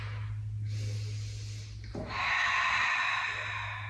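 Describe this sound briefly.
A woman's audible breathing through a slow Pilates leg-lowering.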